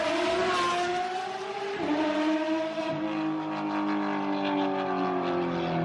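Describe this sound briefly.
Porsche 991.2 GT3 RS's naturally aspirated flat-six through a straight-piped exhaust, revving up hard in several pulls with quick upshifts.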